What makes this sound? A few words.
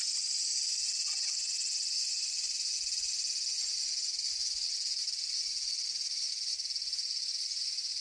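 insects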